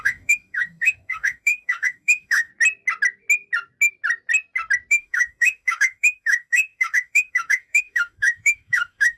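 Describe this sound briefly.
Yellow-vented bulbul (trucukan) singing.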